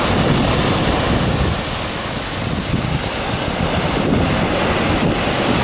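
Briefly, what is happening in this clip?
Wind buffeting the microphone with a low rumble, over the steady wash of surf on a sandy beach, swelling a little now and then.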